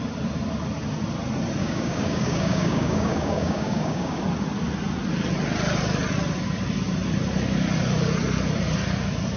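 A steady low engine drone that swells through the middle and eases off near the end, like a motor passing at a distance.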